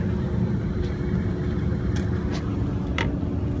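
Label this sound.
background rumble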